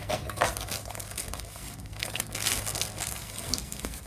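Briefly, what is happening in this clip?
Crinkling plastic wrap and scraping cardboard as a kit box's end flap is opened and its plastic-wrapped contents are worked out. The rustling is irregular, with small snaps and scuffs, because the contents stick in the tight box.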